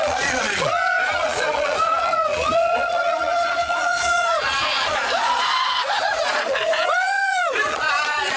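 A crowd of people shouting and cheering in celebration, with a long drawn-out yell held for about four seconds starting half a second in, and another short rising-and-falling shout near the end.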